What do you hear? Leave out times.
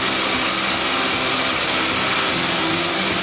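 Backhoe loader's diesel engine running steadily under load as the machine works, heard through a heavy steady hiss.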